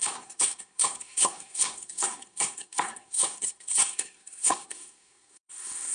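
Kitchen knife chopping on a cutting board in a steady run of about three chops a second, stopping near the end. Soon after, a steady hiss starts abruptly.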